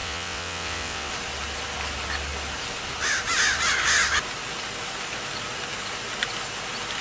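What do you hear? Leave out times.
Crow cawing.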